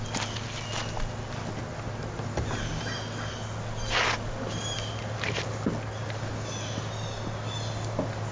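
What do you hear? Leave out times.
A tri-fold foam mattress being folded up in a car's cargo area: soft rustling and scuffing of fabric and foam, with a few light knocks.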